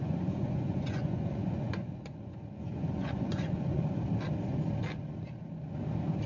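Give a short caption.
A metal spoon clicking and scraping against a nonstick frying pan as broccoli is stir-fried, with many short sharp clicks over a steady low hum.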